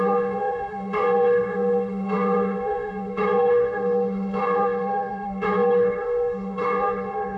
Morgens um 7:00 Uhr läuten die Glocken von St. Josef in Ohligs, Straßenverkehr / In the morning at 7:00 clock ring the bells of St. Joseph in Ohligs, sound of the traffic